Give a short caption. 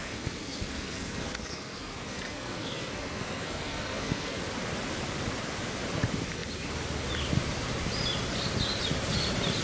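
Dual-sport motorcycle engine running as the bike rides through a shallow rocky river, with water splashing under the wheels and the river rushing.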